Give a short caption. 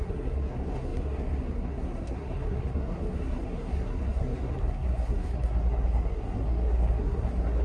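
Cab noise of a Scania Citywide city bus driving at motorway speed: a steady low rumble with road noise that goes on without a break.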